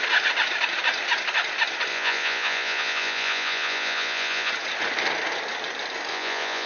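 Yamaha XJ600S Diversion's air-cooled inline-four engine idling steadily, running after a jump start from a spare battery pack.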